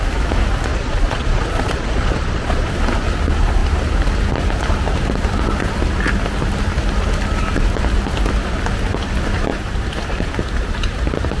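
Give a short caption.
Heavy rain falling steadily.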